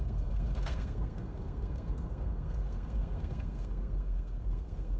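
Steady low rumble of a moving car's engine and tyres heard from inside the cabin, with a single short click about a second in.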